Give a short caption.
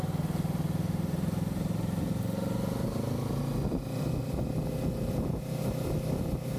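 Kawasaki Z650's parallel-twin engine running at a steady cruise under heavy wind rush on the microphone.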